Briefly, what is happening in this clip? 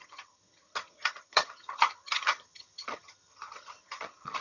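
Irregular light clicks and taps of small plastic pieces being handled.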